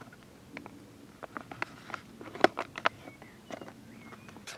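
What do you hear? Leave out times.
Metal spoon scraping and clinking against a foil tuna pouch and a metal mug as tuna is scooped out and stirred into pasta, with the pouch crinkling. An irregular series of short clicks and scrapes.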